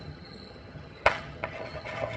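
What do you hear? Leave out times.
Chalk writing on a chalkboard: faint scratching strokes with a few sharper taps.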